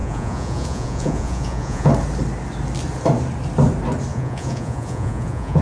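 Four or five short, scattered clunks of woodworking clamps being handled and set on a glued-up plywood panel, over a steady low hum.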